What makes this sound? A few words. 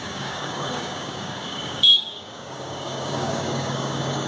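ambience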